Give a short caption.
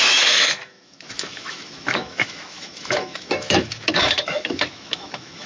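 Tools working on the tie rod end nut.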